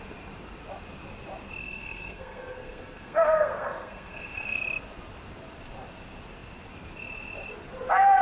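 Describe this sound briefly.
Canine howling.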